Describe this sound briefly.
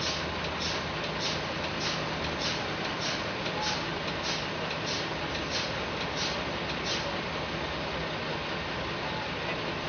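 Steady vehicle engine noise in the background.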